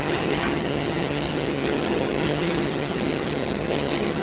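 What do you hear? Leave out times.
New York City Subway R160 train pulling out of a station and speeding past: a steady rumble of steel wheels on rail, full of rapid clicks over the rail joints, growing louder.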